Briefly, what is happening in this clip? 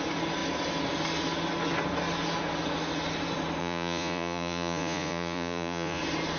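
Engine running steadily with a low hum over the general harbour noise.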